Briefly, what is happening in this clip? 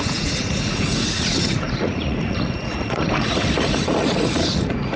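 Choppy lake water lapping and slapping against a fishing kayak's hull, with wind, and a few sharp knocks scattered through.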